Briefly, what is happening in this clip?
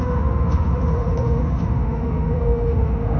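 Shinkansen train running at speed, heard inside the passenger car: a steady low rumble with a steady whine that drifts slightly lower in pitch.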